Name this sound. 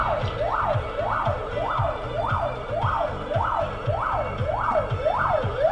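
siren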